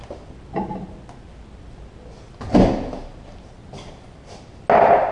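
Two sharp knocks about two seconds apart: the microwave door shutting, then a glass measuring cup of melted soft plastic set down on a granite countertop, the second knock ringing briefly.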